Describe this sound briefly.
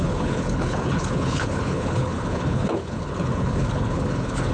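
Boat engine idling with a steady low rumble, with a few sharp knocks and clicks on deck scattered through it.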